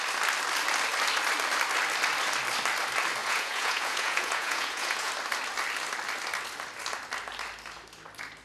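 Audience applauding, loud at first and fading out over the last few seconds.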